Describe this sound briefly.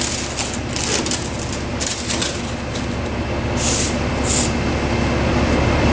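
Concrete mixer truck running steadily while wet concrete slides down its chute into a crane bucket, a low engine hum under a grainy scraping pour.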